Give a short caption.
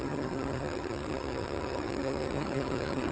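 Wind buffeting the microphone and tyres rolling on asphalt while riding a small electric bike at speed, with a faint steady hum.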